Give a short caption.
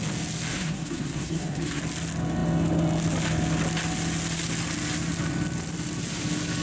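Excavator-mounted FAE forestry mulcher shredding dry grass and brush at ground level: the spinning rotor makes a dense, continuous grinding noise over the steady hum of the excavator's engine under load.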